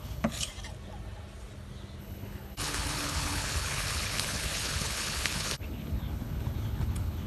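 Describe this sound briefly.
A couple of sharp knife strokes on a wooden chopping board.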